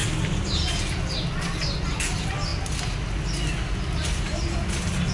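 Small birds chirping repeatedly in short, high, falling notes, with sharp ticks among them, over a steady low background rumble.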